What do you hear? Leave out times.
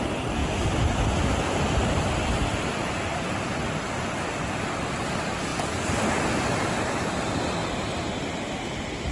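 Small sea waves washing up onto a sandy beach and lapping in shallow water, a steady rush of surf.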